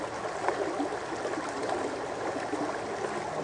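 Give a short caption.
Shallow creek running over rocks and stones, a steady, even babbling and rushing of water.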